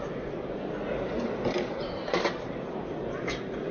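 Steady hubbub of a busy exhibition hall, with indistinct voices, and a few light knocks or clicks scattered through it.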